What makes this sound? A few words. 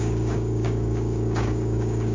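dog pen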